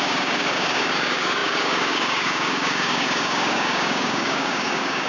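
Steady drone of a distant engine, with a faint low hum under a broad wash of noise, swelling slightly about one and a half seconds in.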